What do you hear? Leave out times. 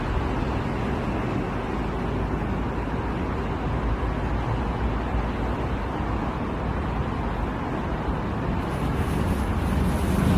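Seoul Subway Line 3 electric train running past on the track.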